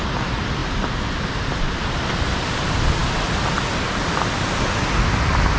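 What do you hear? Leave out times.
Steady rushing of the Skógá river's falling water, with wind gusting against the microphone.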